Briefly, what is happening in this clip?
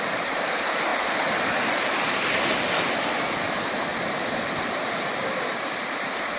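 Sea waves breaking and washing up a sandy beach.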